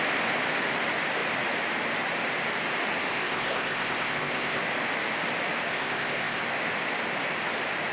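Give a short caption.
Heavy rain pouring steadily on trees and foliage, a dense, unbroken hiss.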